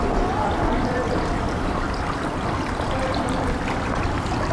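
Steady city street ambience: a low rumble and an even hiss, with faint distant voices and a few light ticks.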